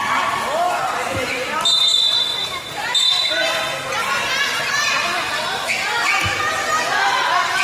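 Basketball game sounds on a concrete court: a basketball being dribbled, with players and onlookers calling out over one another. Two short high-pitched tones sound about one and a half and three seconds in.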